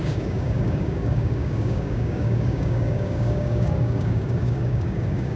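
Background noise of a busy street-food stall: a steady low hum with indistinct voices and a few light clicks.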